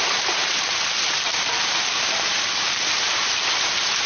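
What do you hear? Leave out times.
Steady rainfall: an even, unbroken hiss with scattered ticks of single drops, two of them sharper than the rest.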